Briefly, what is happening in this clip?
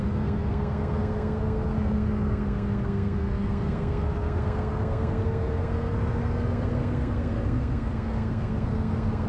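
Motorcycle engine running steadily at riding speed.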